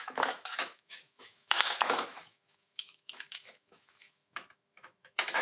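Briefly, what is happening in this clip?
Metal tool clatter and irregular runs of clicking from a small socket ratchet with an extension, fitted with an 8 mm socket and worked onto a deep headlight mounting screw.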